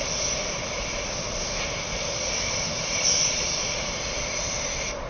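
Gravity-feed paint spray gun hissing steadily as compressed air atomises clear coat onto a car body. The air cuts off abruptly near the end as the trigger is released.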